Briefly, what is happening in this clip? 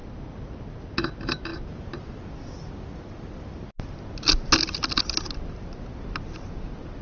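Scratchy clicks and fluttering from birds landing, pecking and flapping at a snow-covered bird bath. They come in short bursts.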